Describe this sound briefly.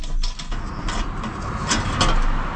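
A few metal clicks and knocks of a spanner on the bolts of a Ford Pinto's steel sump as it is undone and worked off the block, over a steady low rush.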